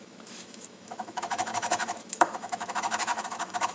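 Metal scratcher coin scraped rapidly back and forth over a lottery scratch-off ticket, rubbing off the coating in quick strokes, about ten a second, starting about a second in.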